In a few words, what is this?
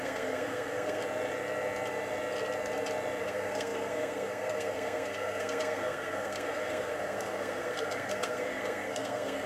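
stand mixer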